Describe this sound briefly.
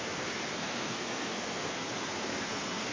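Niagara Falls' water pouring over the brink and crashing into the gorge below: a loud, steady rush of falling water.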